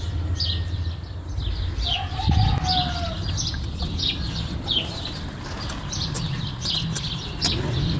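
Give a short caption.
Chickens clucking and calling, with rapid high chirps throughout.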